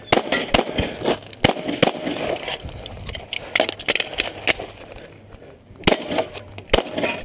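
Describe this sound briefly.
Glock 9mm pistol being fired in rapid pairs and short strings, about a dozen shots with short pauses between strings.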